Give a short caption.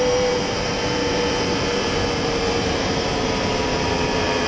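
Yamaha R1's crossplane inline-four running in fifth gear at high speed.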